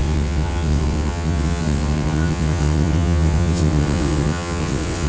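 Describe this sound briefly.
Car engine running steadily with tyre and road noise, heard from inside the cabin while driving.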